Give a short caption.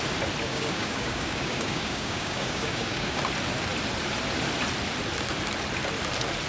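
Strong wind and rain from Hurricane Sandy: a continuous, even rush of noise with small swells in the gusts.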